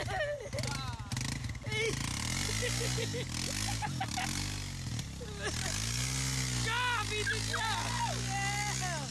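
ATV engine revving up and down several times as its tyres churn in deep mud, then held at higher revs as it pulls free. Shouting voices over the engine in the second half.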